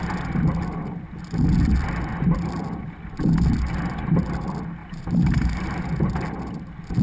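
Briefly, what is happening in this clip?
Double sculling racing shell being rowed hard, heard on board.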